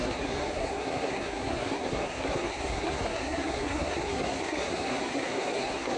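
Steady rush of surf breaking along a flat sand beach, with a low, uneven rumble of wind on the microphone.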